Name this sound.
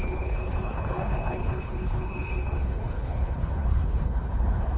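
RC airplane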